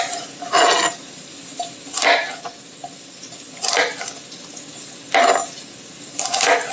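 Chef's knife slicing a celery stalk thinly on the diagonal on a plastic cutting board. Six slow, separate cuts, each a short sharp knock of the blade on the board, about one every one and a half seconds.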